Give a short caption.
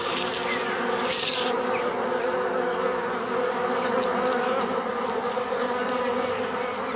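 A small cluster of honeybees on the ground buzzing steadily, a hum of several overlapping tones. A few brief hissy rustles break in now and then.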